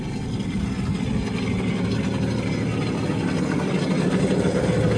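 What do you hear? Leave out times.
Yamaha jet boat engine idling steadily on its trailer with the flush hose just shut off, running on to blow the remaining water out of the water box before shutdown.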